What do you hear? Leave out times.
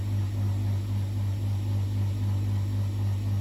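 Bosch WFCX 2460 front-loading washing machine spinning, a loud steady low hum.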